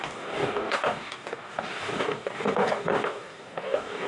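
Cardboard shipping box being handled and flexed as a case is worked out of it: scattered rustles, scrapes and knocks, the sharpest about a second in and a couple near three seconds in.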